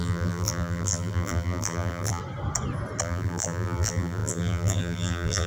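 A steady series of sharp ticks, evenly spaced at a little over two a second, starting about half a second in.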